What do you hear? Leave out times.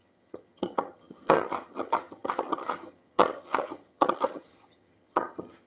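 Hand plane shaving down an oak patch set into a tabletop edge, in quick short strokes with a couple of brief pauses.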